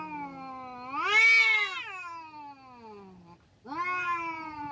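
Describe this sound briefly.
Domestic cats yowling at each other in an aggressive standoff, the drawn-out threat caterwaul of a cat fight.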